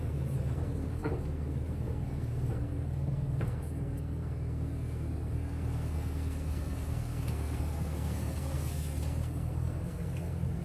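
Kato crawler excavator's diesel engine running steadily while it works, with a couple of sharp knocks about a second and three and a half seconds in.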